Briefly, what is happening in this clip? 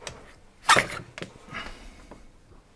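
Compressed air puffing out from under a palm held over the open cylinder bores of a small Hoglet model V-twin engine as its pistons are worked by hand, a compression test of freshly fitted O-ring piston rings that are sealing well.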